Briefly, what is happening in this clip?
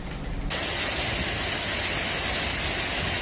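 Heavy storm rain pouring down as a dense, steady hiss.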